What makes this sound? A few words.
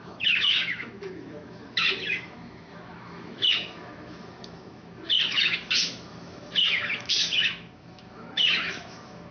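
budgie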